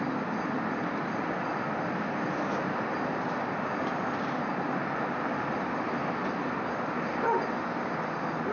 Av. de La Hacienda, Narciso Mendoza, U. Hab. Narciso Mendoza Super 3 Coapa, CDMX, Mexique - Urban jungle : Dia de contingencia en la cuidad de Mexico
During a contingency day in Mexico, car or motorised vehicles are not supposed to be so many ! But as it has been possible to listen, motorized vehicles were there!
That could seem very strange to cut trees during a pollution alert in Mexico. One can have the feeling that nature will disappear with such kind of local habits! Actually people must be reminded that 40 years ago, before cars invaded the south of Mexico city, the place was occupied by trees, birds and cows! Xochimilco ecological zone is not too far from this place!
What I found, listening the city this day of may, was the feeling that motorized noises will not be in place for centuries. Broken tree branch noises, birds that we can listened from time to time are a clear message than resilience is not an abstract concept. Colibri are still leaving in this noisy and polluted city.